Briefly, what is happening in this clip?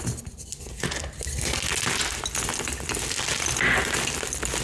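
Bare hands crushing and crumbling Picsil gym chalk blocks (magnesium carbonate) into loose chalk powder: dense, continuous crunching and crackling.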